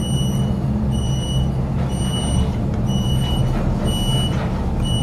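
Modernized Westinghouse traction elevator car running up its shaft at speed, with a steady low hum. A short high beep sounds about once a second, roughly in step with the floor indicator, as the car passes each floor.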